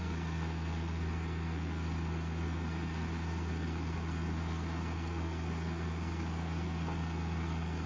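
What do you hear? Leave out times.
Heavy earthmoving machine's diesel engine running steadily.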